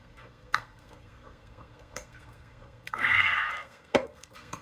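A man drinking from a can: small clicks of the mouth and swallowing, then about three seconds in a loud breathy exhale with a low voice falling in pitch, as after a long drink, and just after four seconds a sharp knock.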